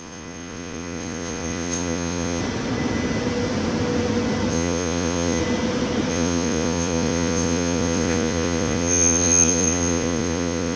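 PKP EP07 electric locomotive moving slowly with its coaches while shunting: a steady rumble of wheels on rail with a held motor hum, growing louder as it approaches. A short high wheel squeal comes about nine seconds in.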